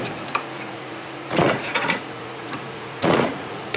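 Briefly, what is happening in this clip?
A few sharp metal knocks.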